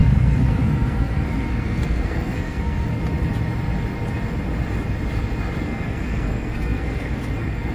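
Cabin noise inside a McDonnell Douglas MD-88 taxiing onto the runway: its rear-mounted Pratt & Whitney JT8D turbofans run at low power as a steady low rumble with a faint steady whine. The rumble is a little louder at first, then eases.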